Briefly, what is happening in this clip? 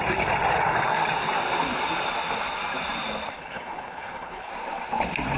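Scuba breathing through a regulator underwater.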